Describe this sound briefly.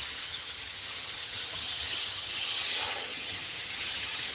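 Steam-cleaner wand jetting pressurised steam onto a car, a steady loud hiss.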